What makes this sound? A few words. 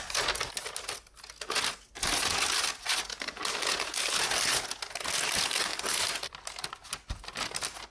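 parchment paper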